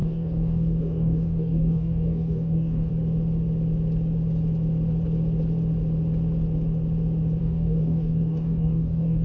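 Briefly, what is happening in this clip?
The V8 engine of a V8-swapped Mazda Miata driving on the road, heard from inside the cabin over steady road rumble.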